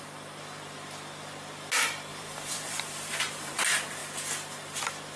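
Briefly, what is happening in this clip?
Knocks and clatter from a small dome camera being picked up and handled.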